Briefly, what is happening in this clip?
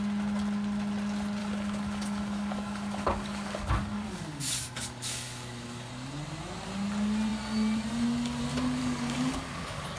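Freightliner M2106 garbage truck's diesel engine held at raised revs, the way it runs the Heil Durapack 5000 rear loader's packer.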